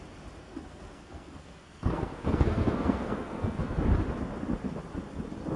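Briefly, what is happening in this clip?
Thunder during a severe storm.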